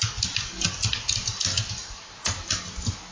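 Computer keyboard being typed on: a run of uneven key clicks, with one sharper click a little past halfway.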